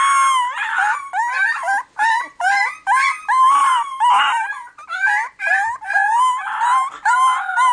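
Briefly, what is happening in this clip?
Puppies howling.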